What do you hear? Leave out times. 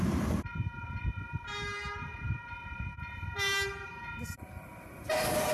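OSCAR H-set electric train horn sounding repeatedly.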